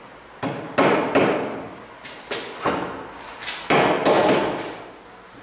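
Wooden framing posts being knocked and fitted into place against the shaft frame: a run of irregular loud knocks and bangs, several in quick pairs, each ringing briefly in the bare room.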